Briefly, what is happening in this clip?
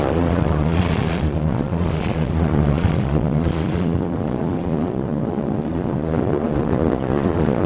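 Wind buffeting the microphone over the rush of water past the hull of a moving tour boat.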